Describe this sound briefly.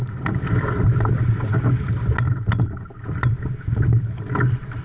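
Hobie Adventure Island sailing kayak running fast under sail through choppy water: water rushing along the hull with frequent short slaps and splashes as it hits the waves, over a heavy low buffeting of wind on the microphone.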